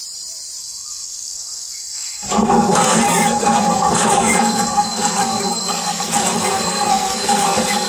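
A miniature electric water pump feeding a toy hand pump starts suddenly about two seconds in and runs with a steady hum, while water gushes from its small tube and splashes onto sand.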